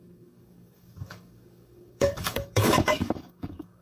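Kitchenware clattering on a counter: a cluster of knocks and clinks a little over two seconds in, lasting about a second, over a faint steady hum.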